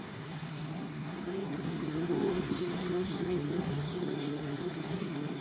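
Steady low engine hum, swelling a little louder about one and a half seconds in and easing off again.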